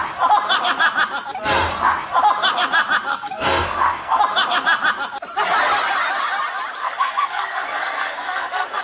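People laughing, broken by sharp noises at the start and about one and a half and three and a half seconds in.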